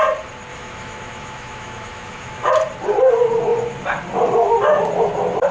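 Pet dogs barking and whining: a short yip at the start, then, from about halfway through, a run of barks with drawn-out whines.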